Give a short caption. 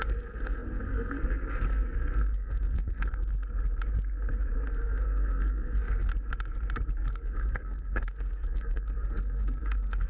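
Wind rushing over the microphone of a camera on a moving mountain bike, with many sharp rattles and knocks from the bike jolting over a rough dirt track.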